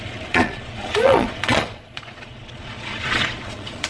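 Glass pot lid clinking as it is lifted off a pan of boiling water, with sharp clicks and a short pitched squeak. Then bok choy is tipped from a plastic colander into the boiling water with a soft splash, over a steady low hum.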